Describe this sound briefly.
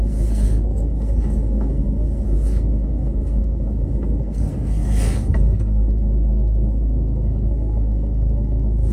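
A car driving, heard from inside the cabin: steady low engine and road rumble, with a few short hissing swells over it and a couple of low bumps.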